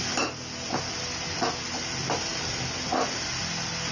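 Ridge gourd pieces and onion masala sizzling in an aluminium pot, a steady hiss, with about five sharp clicks or knocks at uneven intervals.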